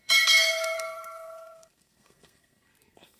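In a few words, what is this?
frying food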